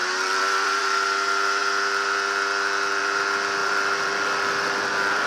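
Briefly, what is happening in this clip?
Microlight trike's engine and pusher propeller running at low power.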